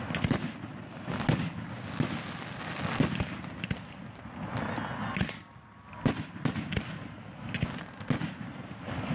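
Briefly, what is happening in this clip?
Fireworks display: aerial shells bursting in quick succession.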